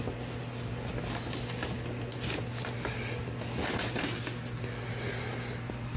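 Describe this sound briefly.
Paper envelope, invoice and novelty banknotes being handled: irregular rustling, crinkling and light clicks of paper, over a steady low hum.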